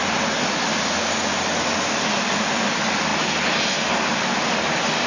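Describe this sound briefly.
Twin-engine turboprop plane's engines running loud and steady as it taxis onto the runway, a dense propeller-and-turbine noise with a low steady hum under it.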